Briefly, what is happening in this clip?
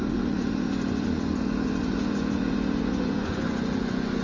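Motorcycle engine running at a steady cruise, heard from on board the moving bike with wind rushing over the microphone.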